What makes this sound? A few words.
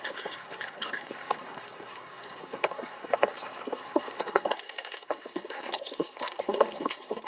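work clatter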